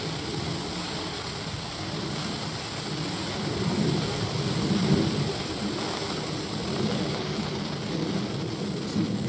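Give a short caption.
Cialfir 'Perro Cagón' pooping-dog novelty firework burning with a steady hiss as it pushes out its black ash snake.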